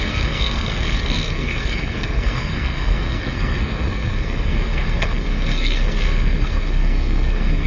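Steady low rumble of a sportfishing boat at sea, with a faint click about four and a half seconds in.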